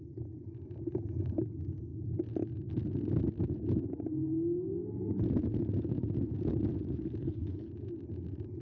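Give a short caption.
Continuous low rumble of riding noise from a moving e-bike.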